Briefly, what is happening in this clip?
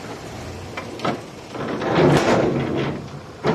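Loose soil and rock crashing and scraping during earthmoving, with many sharp knocks.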